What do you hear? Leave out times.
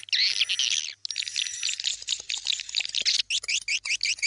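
Swiftlet lure call, a 'tarik senja' (dusk-pull) track made to draw swiftlets into a swiftlet house at dusk.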